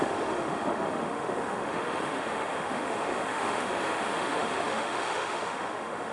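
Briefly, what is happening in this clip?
Rough surf whipped up by a strong cold front, breaking continuously at the water's edge, with wind buffeting the microphone.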